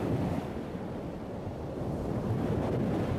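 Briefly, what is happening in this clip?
Wind and choppy sea waves.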